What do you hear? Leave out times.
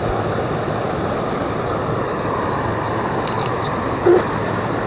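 Steady rush of river water pouring over a small weir. A few sharp clicks from a baitcasting reel cut through it.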